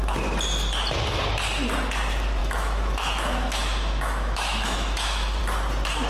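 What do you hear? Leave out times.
Table tennis rallies: the ball clicking back and forth off the paddles and table in quick exchanges, in two bursts with a lull between points. A steady low hum runs underneath.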